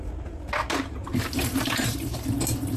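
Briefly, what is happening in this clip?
Kitchen tap running into a stainless steel sink while the basin is scrubbed with a sponge, the water flow coming and going, with scattered knocks and clicks of handling.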